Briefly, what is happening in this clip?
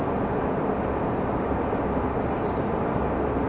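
Steady in-flight cabin noise of a Canadair CRJ200 regional jet: the even, low rush of its rear-mounted CF34 turbofan engines and the airflow over the fuselage, with no change in level.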